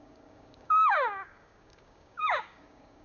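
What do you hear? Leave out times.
Cow elk mews blown on a mouth-held elk call.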